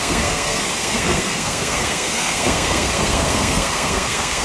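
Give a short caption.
The Rhine Falls roaring close by: a loud, steady rush of falling water that fills every pitch, swelling and dipping a little now and then.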